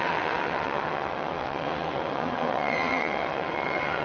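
Jakarta MRT electric train running into an elevated station platform with a steady rolling noise. A higher, squealing tone joins about three seconds in.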